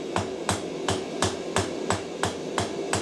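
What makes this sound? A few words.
hammer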